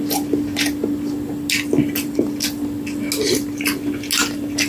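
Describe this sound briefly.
Close eating sounds of cup udon noodles being eaten: chewing and mouth clicks, with scattered sharp ticks.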